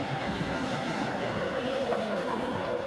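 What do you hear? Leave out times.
A train passing close by.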